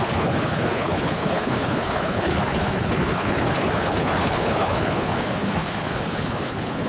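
A steady rushing noise with no tone or beat, a little louder around the middle.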